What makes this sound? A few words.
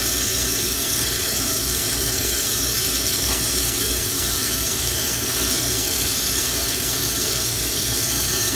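gas torch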